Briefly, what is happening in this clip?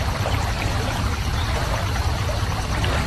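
A stream running steadily, a continuous babble of water over a low rumble.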